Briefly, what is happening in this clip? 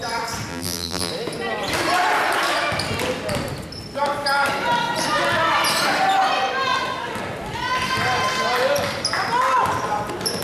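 Sounds of a basketball game in a gymnasium: a ball bouncing on the hardwood court amid calling voices of players and spectators, echoing in the large hall.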